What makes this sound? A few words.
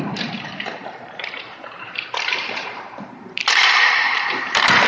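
ice skates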